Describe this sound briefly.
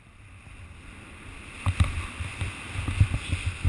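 Skis running through snow with wind buffeting the microphone as the skier gathers speed downhill.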